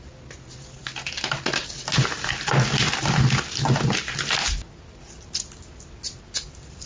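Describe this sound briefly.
Hands crushing and crumbling powdery, chalk-like blocks: crisp crunching and crackling in several long spells with short pauses between, as the blocks break into powder.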